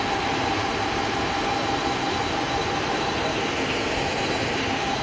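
A car engine idling steadily, a low rumble with a constant thin whine over it.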